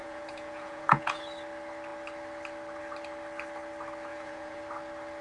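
Two sharp computer-mouse button clicks in quick succession about a second in, over a steady electrical hum, with a few faint ticks scattered around them.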